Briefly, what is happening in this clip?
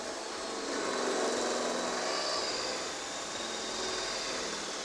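Cordless drill running at speed with a 19 mm bit, boring out a hole in the sheet-metal inner skin of a van's rear door.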